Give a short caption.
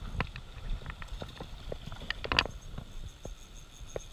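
Close handling noise from a wading angler's spinning rod and reel: irregular clusters of clicks and taps over a rumbly wash of water moving around the camera.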